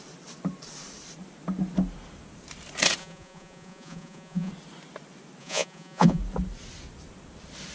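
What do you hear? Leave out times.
Handheld pet-hair removal brush scraping in short strokes across fabric seat upholstery to lift embedded dog hair.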